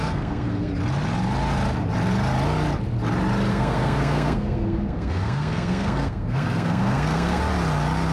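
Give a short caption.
Tuff truck's engine heard from inside the cab, revving up and dropping back over and over as the throttle is worked on a rough dirt course, over steady road and chassis noise.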